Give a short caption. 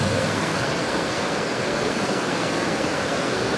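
Steady rush of churning water at the outflow of a steam-driven scoop-wheel pumping station, the water turbulent and white where the wheels discharge it.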